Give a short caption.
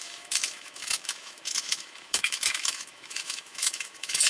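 Metal tools and parts clinking and clanking in irregular knocks and rattles as a vehicle is being dismantled.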